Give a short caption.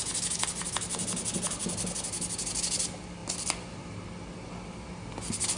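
Wet sanding of a vulcanite pipe stem with 320-grit sandpaper on a nail-board sanding stick, to take off the oxidation: quick, even back-and-forth rubbing strokes.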